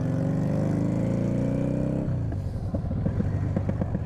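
Yamaha Drag Star 650's 649cc V-twin accelerating, its note rising for about two seconds, then dropping sharply at a gear change. After that it runs lower and uneven, with irregular popping from the exhaust as the revs fall.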